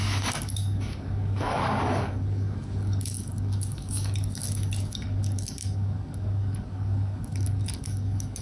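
Stainless steel watch bracelet being handled: a brief rustle of its clear plastic protective wrap, loudest about two seconds in, then a run of light metallic clicks and clinks as the links flex and knock together.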